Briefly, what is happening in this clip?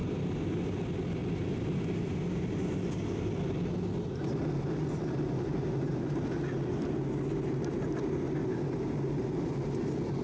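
Steady cabin noise of an Airbus A320-214 airliner in descent: a loud low rumble of airflow and engines.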